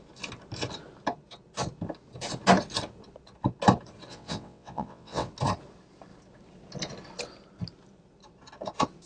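Light, irregular clicks and small scrapes of wires being pulled off an alarm control panel's terminal strip and handled.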